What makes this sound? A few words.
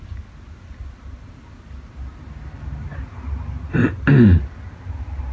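throat clearing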